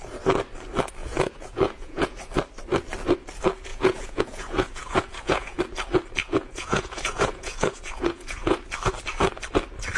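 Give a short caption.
Refrozen shaved ice being bitten and chewed close to the microphone: a continuous run of rapid, hard crunches.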